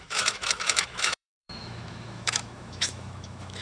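Rapid typewriter-style key clicks, about eight in just over a second, then a short dropout. After it comes faint steady background noise with a few single clicks.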